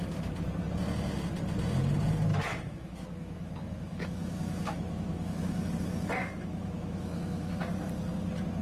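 Forklift engine running steadily while it lowers a steel wrecker unit hung on a chain onto a semi truck's frame. The engine note drops about two and a half seconds in. Sharp metal clanks come at irregular intervals, about six of them, as the steel unit and chain knock against the frame. The sound cuts off suddenly just before the end.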